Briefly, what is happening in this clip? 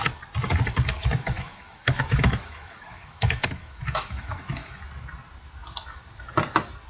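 Computer keyboard typing: irregular keystrokes in quick clusters with short pauses between them.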